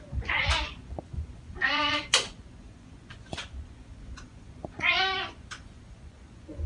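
A cat meowing five times in separate, drawn-out calls, with a sharp click about two seconds in.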